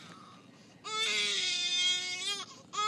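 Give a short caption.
A child crying: two long, high wails.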